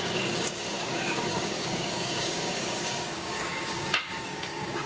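Sledgehammer blow on a large metal wheel blank, one sharp strike about four seconds in and a lighter knock near the start, over the steady noise of workshop machinery.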